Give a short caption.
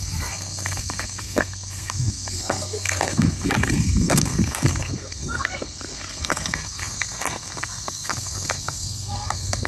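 Footsteps on grass and irregular knocks from the handheld phone as the person filming walks, over a steady high chorus of crickets. A faint child's voice calls now and then.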